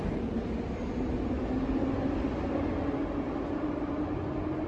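Yerevan Metro train running at the station platform: a steady rumble with a humming motor tone that shifts slightly in pitch.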